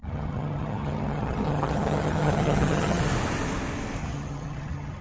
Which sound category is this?
Sound effects > Vehicles